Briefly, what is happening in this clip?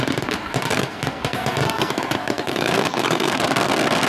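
Fireworks display: aerial shells bursting in a dense, unbroken barrage of bangs and crackling.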